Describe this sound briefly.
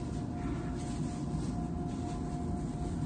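Steady background hum with a constant tone, under faint crinkling and smacking from eating chicken with plastic-gloved hands.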